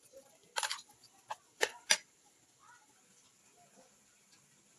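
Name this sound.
spoon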